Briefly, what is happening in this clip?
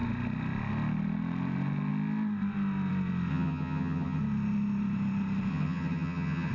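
KTM 1290 Super Duke GT's 1301 cc V-twin engine heard from the rider's position at track pace, its pitch rising and falling again and again as the bike accelerates and slows for corners.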